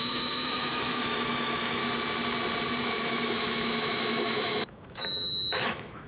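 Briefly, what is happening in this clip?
Cordless drill running a reverse drill bit and easy out to back a broken idle jet out of a carburetor body.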